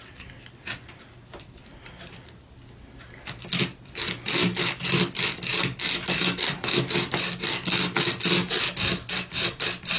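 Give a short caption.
Sharpening stone on an MPOWER FastTrack Mk2 sharpener grinding the bevel of an old steel chisel, the carriage pushed rapidly back and forth along its track in steady scraping strokes. The stone is run dry on the oiled track.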